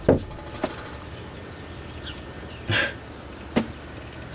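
A fist knocking on a front door: two quick, loud knocks at the start, then a fainter tap. A brief soft noise comes about three seconds in.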